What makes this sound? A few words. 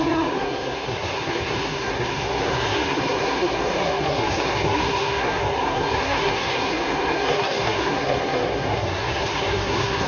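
passenger train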